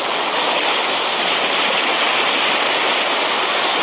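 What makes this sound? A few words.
sea waves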